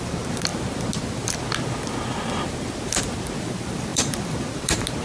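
Sharp metallic clicks, about ten scattered and unevenly spaced, from a hook pick lifting and setting the pins of an old Yale padlock under tension as it is picked open.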